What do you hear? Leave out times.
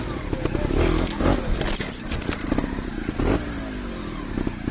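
Trials motorcycle engine at low speed, blipped again and again.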